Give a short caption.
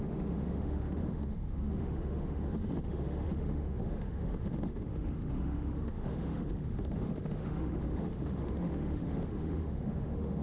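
Single-cylinder motorcycle engine running over a rough dirt trail, its note rising and falling with the throttle, under a steady rush of wind and road noise, heard close from a mount on the bike. A few knocks from the bumpy ground stand out now and then.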